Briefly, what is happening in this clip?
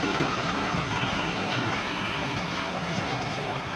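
Freight train of oil tank wagons rolling past on the main line, a steady wheel-on-rail rumble that slowly fades as the last wagon draws away.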